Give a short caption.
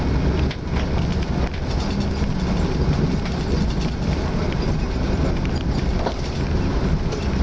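Cabin noise inside a moving Hyundai Universe coach.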